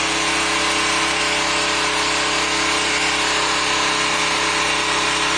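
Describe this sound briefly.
The 13-horsepower high-pressure sewer jetter's engine runs steadily while the jetting hose is fed down a clogged drain to blast it clear.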